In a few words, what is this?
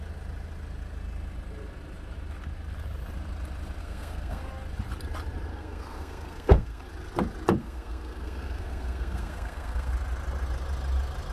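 car door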